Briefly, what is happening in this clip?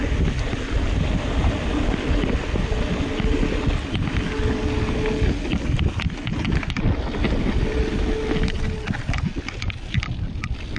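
Mountain bike rolling fast downhill on a dirt singletrack: steady wind rush on the camera microphone, with tyres crunching and the bike rattling and clicking over rough ground.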